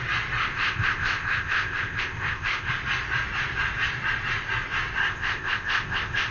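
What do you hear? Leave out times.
Empty HO-scale model coal hopper cars rolling past on the track: a steady metallic rolling rattle with a fast, regular clicking of wheels over the rails.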